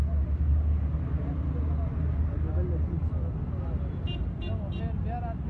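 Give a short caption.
Busy street ambience: a steady low rumble of road traffic and engines, with men's voices talking in the background.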